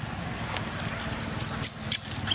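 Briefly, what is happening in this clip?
Short, high-pitched chirps and squeaks: a couple of brief clusters early on.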